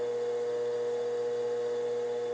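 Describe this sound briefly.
Electric potter's wheel motor running at a steady speed: a continuous, unchanging hum.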